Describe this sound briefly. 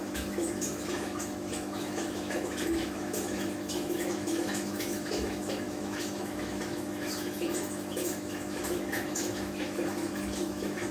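Aquarium filter outflow pouring into the tank's water surface: a continuous trickling splash with many small drip-like ticks, over a steady low hum.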